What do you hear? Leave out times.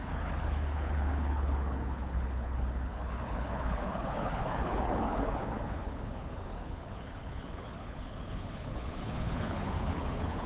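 Street traffic: cars passing one after another, each swelling and fading, over a steady low rumble.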